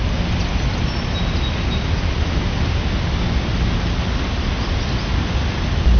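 Steady outdoor background noise, an even hiss with no distinct event, and a few faint high chirps about half a second to a second in.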